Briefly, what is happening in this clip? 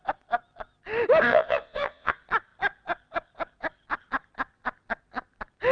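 A person laughing.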